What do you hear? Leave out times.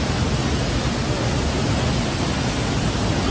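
Mud-laden water jetting from a dam's bottom outlet as silt is flushed out of the reservoir: a loud, steady rushing noise with a heavy low rumble.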